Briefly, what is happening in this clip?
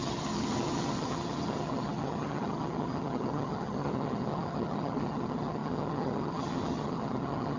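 CrossCountry Class 170 Turbostar diesel multiple unit creeping into the platform, its underfloor diesel engines running steadily and growing slowly louder as it draws near.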